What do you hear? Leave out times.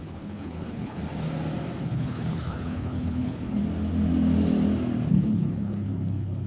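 A motor vehicle engine running.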